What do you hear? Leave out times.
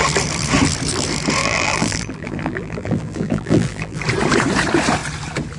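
Spinning reel being cranked while playing a smallmouth bass beside a canoe.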